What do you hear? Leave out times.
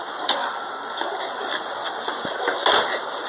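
Scattered light knocks and clicks.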